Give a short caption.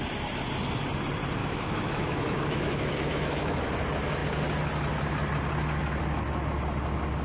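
Large diesel coach engines idling, a steady low hum, with voices in the background.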